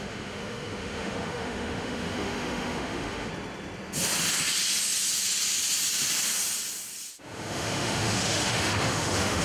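Shoe-factory workshop machinery running steadily. About four seconds in, a loud hiss starts abruptly, lasts about three seconds and fades away. After it the machine noise comes back with a few sharp clicks.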